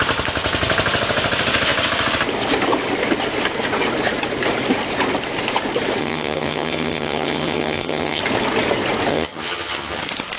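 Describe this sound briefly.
Catfish thrashing and splashing at the water surface as they crowd for feed.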